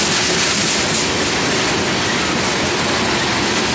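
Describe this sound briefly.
Freight trains of covered hopper cars rolling past on two parallel tracks: a steady, loud rumble of steel wheels on rail with clickety-clack over the rail joints, and brief wheel squeals now and then.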